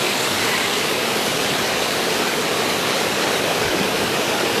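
Shallow stream running over stones, a steady rushing of water.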